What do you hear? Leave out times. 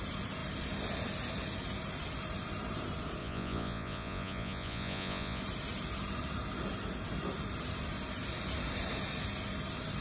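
Anest Iwata gravity-feed spray gun hissing steadily as compressed air at 2.4 bar atomises red single-stage paint for a slow, heavy wet coat.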